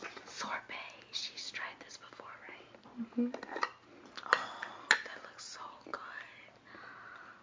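A young woman whispering. There are a couple of sharp clicks a little past halfway.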